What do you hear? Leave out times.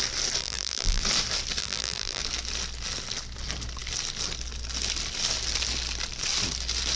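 Plastic packaging crinkling as it is pulled and unwrapped from a costume boot.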